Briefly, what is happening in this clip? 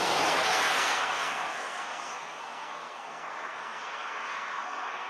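A vehicle passing by.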